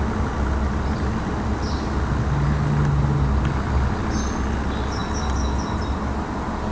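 Outdoor background: a steady low rumble with a brief hum near the middle, and a few short, high bird chirps, most of them in the second half.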